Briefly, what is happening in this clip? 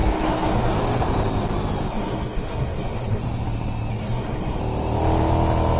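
Racing motorcycle engine recorded onboard, accelerating hard with its pitch climbing and dropping back at about three upshifts.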